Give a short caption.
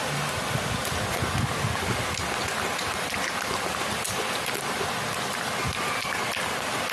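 A fork clicking and tapping against a plate as food is picked up, a string of sharp irregular clicks over a steady background hiss.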